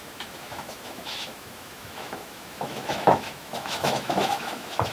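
Shuffling movement, clothing rustle and knocks of an upholstered chair as a man sits down in it, loudest about three seconds in.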